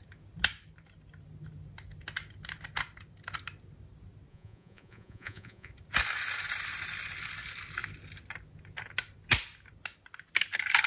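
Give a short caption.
Sharp clicks and taps of diecast metal model cars and their boxes being handled, irregular and scattered.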